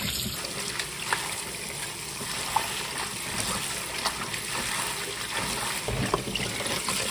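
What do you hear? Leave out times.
Kitchen tap water running steadily onto spring cabbage (bomdong) leaves in a bowl in a stainless steel sink, with splashing and leaf rustling as hands rinse them.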